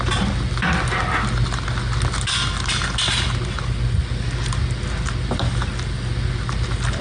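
Sticky glue slime being kneaded and squeezed by hand in a plastic bowl: irregular wet clicks and pops, a few of them sharper, over a steady low background hum. The slime is still sticky and not yet fully activated.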